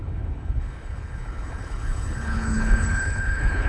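Electric motor and tractor propeller of a small foam RC plane flying past, a faint whine that grows louder over the last couple of seconds as the plane comes closer.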